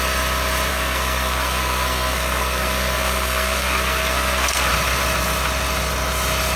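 Steady idling engine drone with a steady whine above it, from the pickup truck and the generator and air compressor running in it, which power the oxalic acid vaporizer. One short sharp click about four and a half seconds in.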